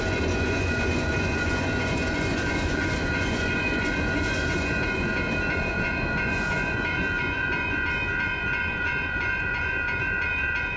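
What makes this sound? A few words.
train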